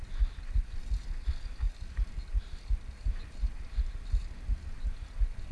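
Wind buffeting an action camera's microphone on a moving bicycle: a low, uneven rumble of thumps, several a second, with faint hiss above.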